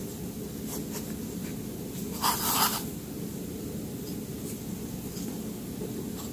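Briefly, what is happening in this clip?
Fountain pen nib scratching faintly across lined paper as someone writes cursive. There are a few louder scratchy strokes.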